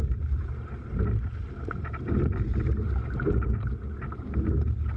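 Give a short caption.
Wind buffeting the microphone over water rushing past the hull of a coastal rowing boat under way.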